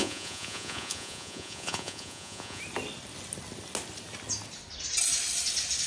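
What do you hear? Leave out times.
Wooden tongs stirring green beans in a pan of boiling water, clicking sharply against the pan a few times.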